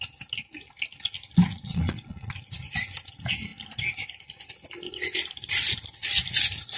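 Several puppies eating a soft rice mash from a plastic tub: irregular wet chewing, smacking and lapping, busiest about five and a half seconds in.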